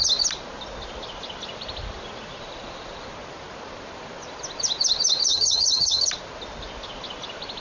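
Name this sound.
songbird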